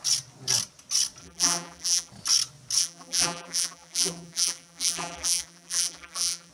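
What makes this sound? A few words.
ratchet wrench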